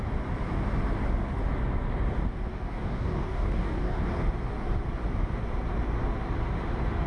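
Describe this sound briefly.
Cabin sound of a Porsche 987 Boxster S on the move: steady road and wind noise with the mid-mounted flat-six engine humming underneath.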